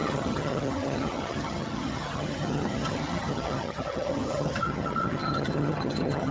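Volvo tracked excavator's diesel engine running under load as it digs, with a bulldozer working further off. About four and a half seconds in, a machine's warning alarm starts beeping: a few short lower beeps, then a fast high-pitched beeping.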